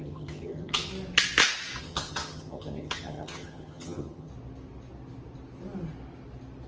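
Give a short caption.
Small plastic tub of avocado spread being opened.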